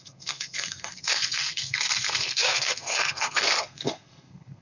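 Foil wrapper of a 2017-18 Upper Deck Series 1 hockey card pack crinkling and tearing open in quick crackly bursts for about four seconds, then stopping.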